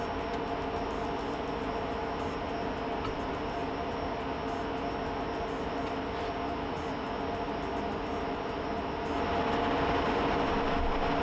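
Rack server's cooling fans running steadily with a whine of several tones while the machine boots, growing louder about nine and a half seconds in.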